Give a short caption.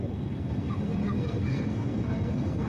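Children's voices calling and chattering in the background of a busy playground, over a steady low rumble.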